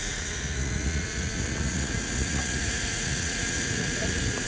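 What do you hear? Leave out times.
Thunder Tiger Raptor 50 nitro radio-controlled helicopter hovering low.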